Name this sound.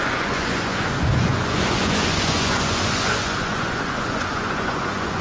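ocean waves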